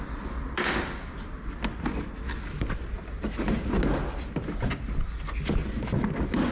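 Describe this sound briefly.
Scattered clicks and knocks of plastic heater and air-conditioning housing parts being handled and fitted together by hand.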